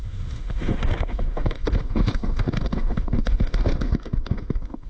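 Running footsteps on hard, dusty ground, an uneven patter of several steps a second, with wind buffeting the microphone.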